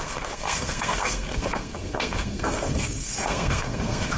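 Paper rustling and crackling as a folded poster is handled and unfolded, with one louder knock about three and a half seconds in.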